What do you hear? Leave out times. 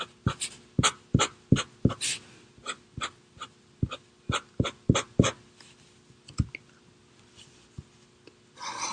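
Felt-tip marker drawing on paper.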